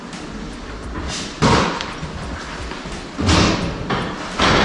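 Three separate thuds or bangs, a second or two apart; the first is the loudest.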